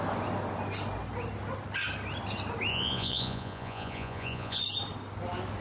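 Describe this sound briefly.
Rainbow lorikeets calling in a flowering eucalyptus: many short, high-pitched chirps and screeches scattered throughout, over a steady low hum.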